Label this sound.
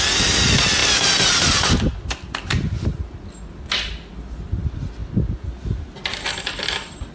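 cordless drill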